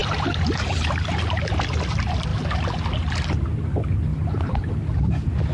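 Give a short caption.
Sea water splashing and trickling against the side of a boat as a large conger eel is hauled up alongside, over a steady low hum.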